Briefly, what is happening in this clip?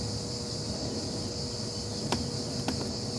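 A steady high chorus of insects, likely crickets, over a constant low hum and rumble.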